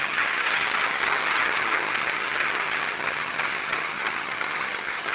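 Audience applauding: many hands clapping together, breaking out suddenly and holding steady.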